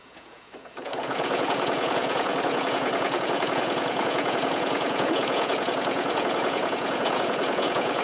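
Domestic electric sewing machine stitching a quarter-inch seam through cotton quilting fabric, starting about half a second in and then running at a steady fast pace with an even rapid needle rhythm.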